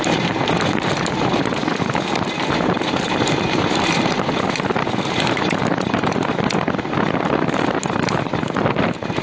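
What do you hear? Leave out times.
Wind rushing over the microphone of a bicycle being ridden on a gusty day, an uneven, unpitched noise that swells and dips.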